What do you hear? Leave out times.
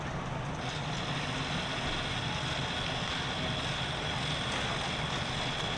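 Vehicle engines idling with wind on the microphone.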